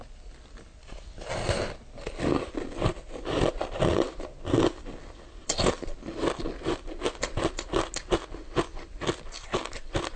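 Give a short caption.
Ice coated in matcha powder being bitten and chewed: irregular crunches and crackles, one after another.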